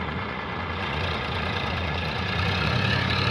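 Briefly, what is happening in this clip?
Sonalika tractor's diesel engine running under load as it pulls a trolley heaped with soil.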